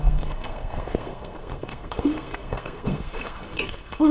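People eating at close range: chewing and mouth sounds with small scattered clicks of chopsticks and a fork against bowls and plates. A child's voice starts near the end.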